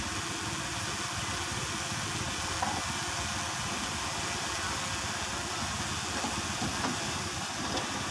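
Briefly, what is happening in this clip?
Diesel engines of a crawler bulldozer and a dump truck running at work while the truck tips a load of soil, heard as a steady hissing rumble with scattered light clicks.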